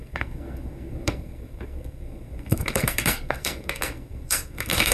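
Scattered light clicks and taps of hands handling the motherboard box and its packaging. The clicks are sparse at first and come thick and fast from about halfway through.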